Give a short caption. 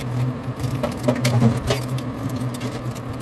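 Scissors snipping through cardboard in many short, irregular cuts, with a steady low hum underneath.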